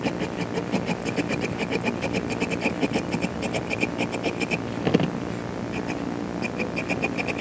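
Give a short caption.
Small hand files scraping across the ends of stainless steel frets, in quick short strokes one after another, as the fret ends are shaped and rounded.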